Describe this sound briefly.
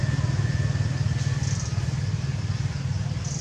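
Steady low rumble of a motor vehicle's engine running nearby.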